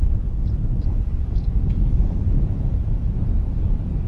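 Wind buffeting the camera microphone: a loud, uneven low rumble that swells and falls.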